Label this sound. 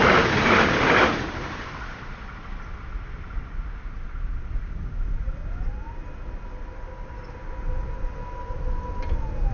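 road traffic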